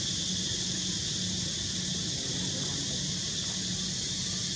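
Steady high-pitched insect chorus droning without a break, over a faint even low hum.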